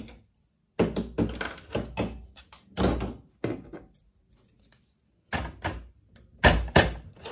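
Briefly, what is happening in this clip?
Hard plastic toy playset pieces being handled and set down on a table: a run of clunks and knocks.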